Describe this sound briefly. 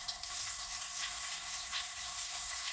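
Diced potatoes and onion sizzling in hot oil in a large non-stick frying pan over the highest heat: a steady hiss with scattered pops and crackles.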